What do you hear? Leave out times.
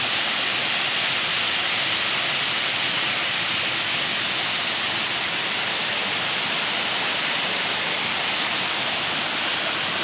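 Water of a small creek cascade pouring over rocks: a steady rush.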